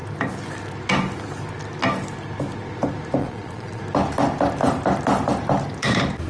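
Wooden spatula stirring a wet vegetable curry in a metal pan, knocking against the pan: a few scattered knocks, then a quick run of about nine knocks a little over three and a half seconds in. A low steady hum runs underneath.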